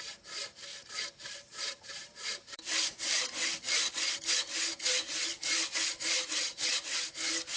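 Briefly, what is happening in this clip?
Bow saw cutting through a dry, weathered log in steady, rapid back-and-forth strokes.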